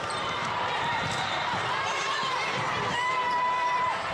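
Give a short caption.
Live sound of an indoor volleyball match: the ball being struck and bouncing, with many players and spectators calling out and chattering throughout.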